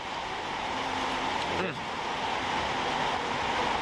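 A steady rushing noise with no rhythm, fairly loud throughout, under a man's brief 'okay'.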